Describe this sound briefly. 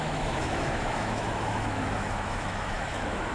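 Road traffic passing close by, one vehicle after another swelling and fading, over a steady low hum.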